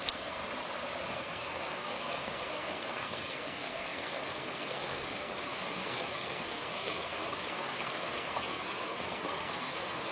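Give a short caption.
A small mountain stream running over rocks, a steady, soft rush of water.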